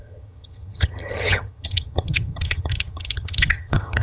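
Close-miked wet mouth sounds on a Blue Yeti microphone: rapid tongue clicks, smacks and licks right at the grille. They start about a second in, after a near-quiet pause.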